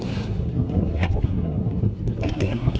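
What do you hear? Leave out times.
Wind buffeting the microphone over the splashing of a hooked bass thrashing at the surface beside the boat as it is scooped into a landing net.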